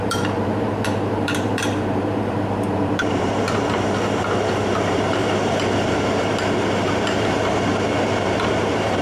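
A metal spoon clinking against glass: a few separate clicks in the first two seconds as honey is scraped out of a small glass, then light, regular ticks, about one every two-thirds of a second, as a teaspoon stirs rennet and milk in a small glass bowl. A steady low hum runs underneath.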